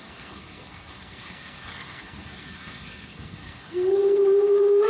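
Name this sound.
steam whistle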